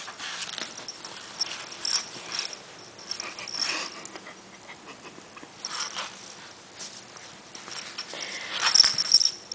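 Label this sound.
puppy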